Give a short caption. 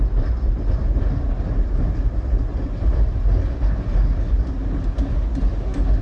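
Railroad cars rolling past with a heavy rumble and a steady clickety-clack of wheels over rail joints.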